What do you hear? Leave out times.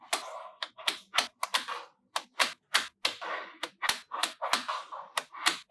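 Small magnetic balls clicking and snapping together as blocks and strips of them are laid onto a flat panel of balls.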